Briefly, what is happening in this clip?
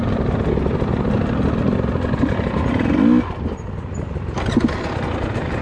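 Dirt bike engine running under varying throttle on an enduro trail ride.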